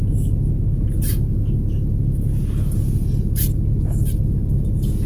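Steady low hum inside a car cabin, with a few faint, short sips drawn through a drinking straw.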